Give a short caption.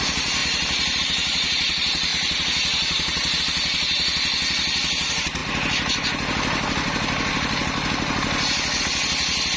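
Engine-driven circular sawmill running steadily while its large blade rips a waru log lengthwise.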